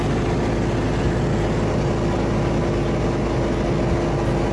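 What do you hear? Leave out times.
Briggs & Stratton Vanguard 23 hp V-twin engine and propeller of an ultralight running steadily in flight, heard from inside the cockpit as a steady drone.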